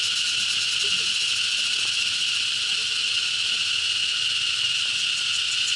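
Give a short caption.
Steady, shrill chorus of insects, an unbroken high-pitched buzz with a fine rapid pulse in it.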